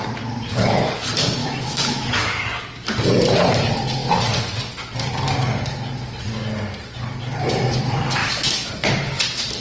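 Pit bulls and a Belgian Malinois growling and snarling in play as they tug over a rubber Kong toy: a continuous low growl that swells louder about a second in, again around three and a half seconds, and near the end.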